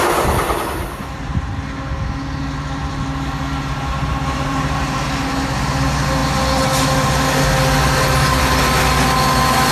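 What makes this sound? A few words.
train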